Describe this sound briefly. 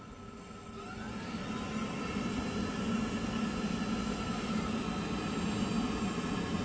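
Navien NPE tankless water heater running while hot water is drawn.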